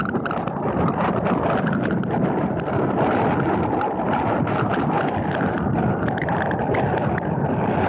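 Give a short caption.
Steady rushing wind and rain noise on the microphone of a camera mounted outside a moving vehicle, with faint whistling tones that slide down in pitch now and then.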